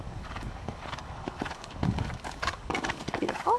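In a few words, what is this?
horse hooves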